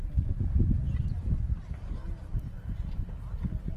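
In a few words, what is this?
horse hooves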